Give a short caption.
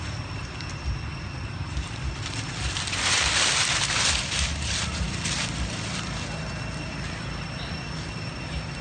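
Wind buffeting the microphone in a steady low rumble.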